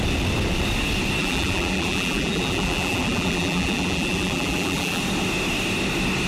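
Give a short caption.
Boeing 747-8F freighter's four GEnx turbofan engines running at taxi power: a steady, loud, high-pitched whine over a low rumble.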